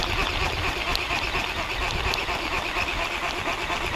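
Outdoor riverbank ambience: a steady hiss and low rumble with a band of faint bird chatter.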